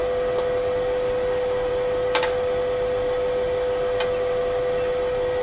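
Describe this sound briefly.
A steady high-pitched electrical whine with a few light clicks as a hot-stapler plastic welder and its staples are handled on an acrylic sheet.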